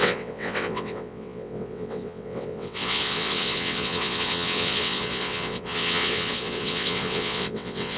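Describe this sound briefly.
Steel blacksmith's hammer head clamped in a bench vise being sanded by hand with abrasive paper: long rubbing strokes in runs with short pauses.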